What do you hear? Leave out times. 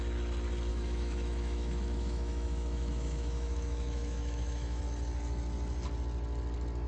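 HO-scale model steam locomotive's small electric motor and gearing whirring steadily as it runs along the track, over a low hum.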